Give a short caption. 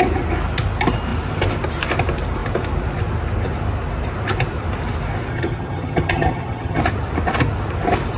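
Irregular light clicks and taps of small metal and plastic parts as an air-dump actuator valve with brass fittings is handled and screwed onto its mounting bracket, with a few sharper clicks, over a low steady hum.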